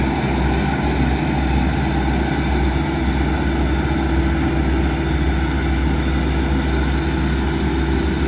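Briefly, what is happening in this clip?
Reform Mounty 100V tractor's 100 hp engine running steadily under load while driving a towed Major TDR20000 roller-wing rotary mower through wet grass. The sound fades a little as the machine moves away.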